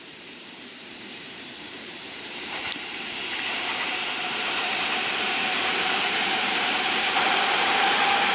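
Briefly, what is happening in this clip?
Seibu 6000-series electric train pulling out and running past.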